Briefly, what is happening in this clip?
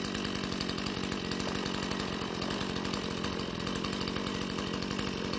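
Stihl two-stroke chainsaw engine running steadily at an even speed, without cutting.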